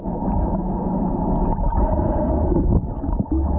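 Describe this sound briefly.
Muffled underwater water noise.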